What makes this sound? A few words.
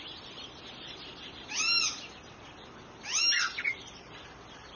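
warbler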